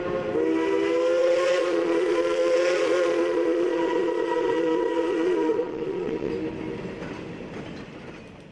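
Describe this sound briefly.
Steam locomotive chime whistle blowing one long chord with a hiss of steam.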